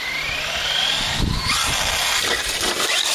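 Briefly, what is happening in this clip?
Radio-controlled Traxxas Stampede 4x4 on a 3S LiPo, its Turnigy 3190kv brushless motor whining up and down in pitch in repeated throttle bursts, with a few sharp knocks.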